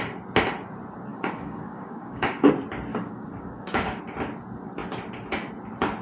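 Aftermarket motorcycle seat being pressed and wiggled down onto its metal mounting tabs on the frame: a series of irregular clunks and taps, the loudest a little under two and a half seconds in.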